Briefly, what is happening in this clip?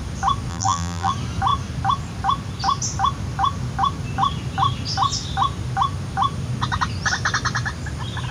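White-breasted waterhen (ruak-ruak) calling.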